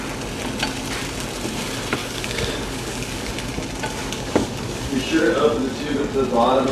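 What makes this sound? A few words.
frying onions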